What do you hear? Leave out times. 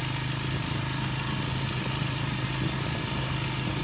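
A vehicle engine running steadily at a constant speed.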